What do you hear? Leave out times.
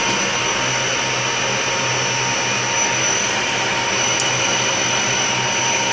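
CNC milling machine running with its spindle on: a steady mechanical hum with a faint high whine.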